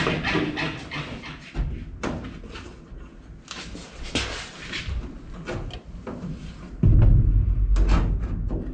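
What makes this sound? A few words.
metal file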